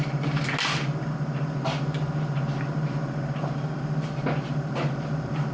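Kitchen handling noises: a few short knocks and clicks of containers and things being picked up and put down on the counter, the loudest about half a second in, over a steady low hum.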